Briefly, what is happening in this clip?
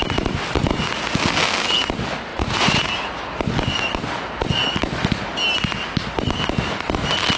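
Consumer aerial fireworks going off in rapid, overlapping volleys.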